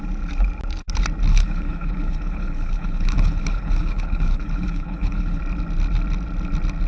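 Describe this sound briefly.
Loud, steady rumble of wind and road noise on a camera carried on a moving road bicycle, with many small knocks and rattles.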